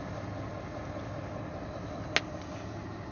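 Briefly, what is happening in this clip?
Steady low outdoor rumble.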